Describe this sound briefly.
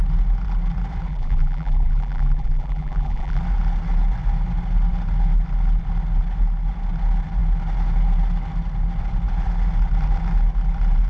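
2013 Toyota FJ Cruiser driving on a snow-covered road, heard from a camera mounted on the outside of its body: a steady low rumble of engine and tyres with a constant mid-pitched hum over it.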